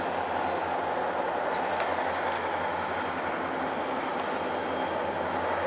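Steady rumble of a moving train heard from on board.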